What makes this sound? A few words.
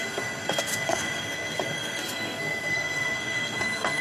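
handling noise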